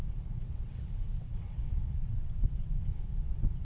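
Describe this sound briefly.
A steady low rumble that swells and throbs, with faint hushed whispering over it.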